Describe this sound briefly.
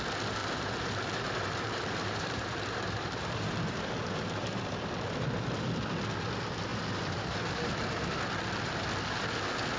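Heavy rain mixed with hail pelting a car's roof and windshield, heard from inside the cabin as a dense, steady hiss over the low hum of the car's engine.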